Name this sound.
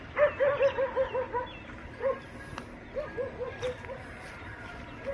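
dog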